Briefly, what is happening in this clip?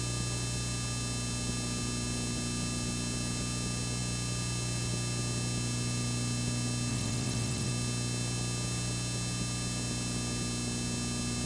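Steady electrical mains hum with faint hiss, unchanging throughout.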